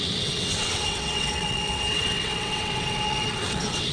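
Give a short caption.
Table saw running steadily with its blade spinning while walnut pieces are fed through on a sled fixture.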